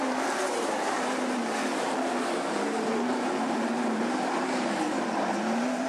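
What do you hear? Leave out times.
Several 410 sprint car engines, big-block V8s, running at full race volume around a dirt oval, their pitch rising and falling over and over as drivers get on and off the throttle through the turns.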